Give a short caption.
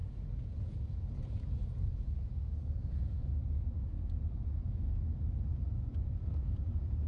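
Steady low rumble of engine and road noise inside a moving car's cabin.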